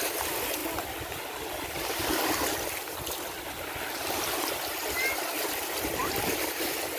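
Small waves of the Adriatic Sea washing gently onto a sandy shore, a steady soft surf, with faint voices of people on the beach in the background.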